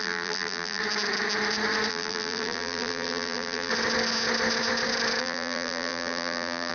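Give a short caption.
FPV drone's electric motors and propellers whining, heard close up through the onboard camera.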